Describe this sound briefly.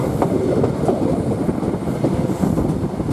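High Speed Train's Mark 3 coach running out of a station, with a steady rumble.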